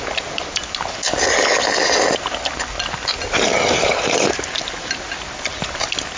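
Several people slurping and chewing rice noodles in curry, with two longer slurps, one about a second in and another around three and a half seconds in, among small clicks.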